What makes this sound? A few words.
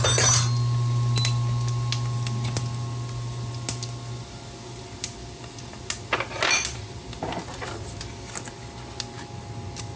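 kitchen utensils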